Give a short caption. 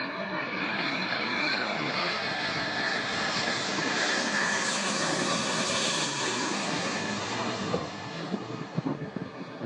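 Boeing 747 freighter's jet engines on landing approach.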